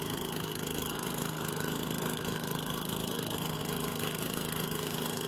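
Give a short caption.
50cc gasoline engine of a large radio-controlled model airplane running steadily on the ground.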